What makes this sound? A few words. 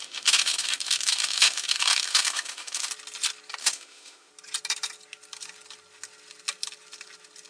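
toy packaging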